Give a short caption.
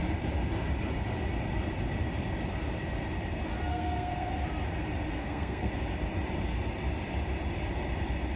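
Loaded freight wagons rolling past at speed, wheels clattering steadily, while the WAG-7 electric locomotive's horn sounds on one steady note.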